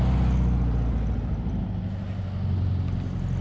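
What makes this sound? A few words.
engine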